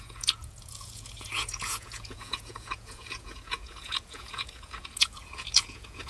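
A person chewing a mouthful of beef nihari close to the microphone: a steady run of irregular short mouth clicks and chewing noises.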